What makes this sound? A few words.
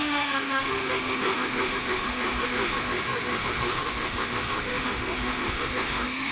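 rotary tool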